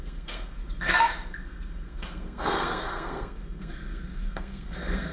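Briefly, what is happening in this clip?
A person gasping for breath while drinking a large amount of water.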